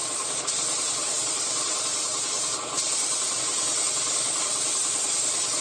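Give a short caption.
3M Performance gravity-feed spray gun hissing steadily as clear coat is sprayed onto a bumper, over a steady machine hum.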